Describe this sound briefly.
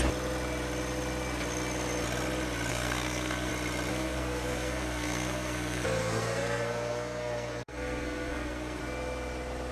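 John Deere 1025R compact tractor's three-cylinder diesel engine running steadily while the front-end loader works.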